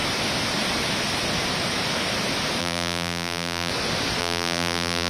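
Steady rushing noise of a swollen, muddy river in flood.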